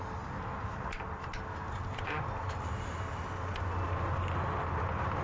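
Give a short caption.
Plastic clicks and rattles of a transmission wiring-harness connector being pushed together and its locking collar turned to seat it.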